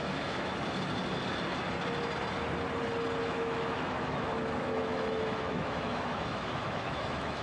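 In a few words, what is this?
tractor engine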